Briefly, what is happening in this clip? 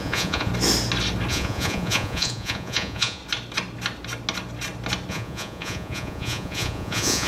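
Front band adjuster screw of a 32RH (A904) three-speed automatic transmission being wound all the way out of the case with a wrench. It makes a rapid, steady run of clicks with metal rubbing, on a long thread.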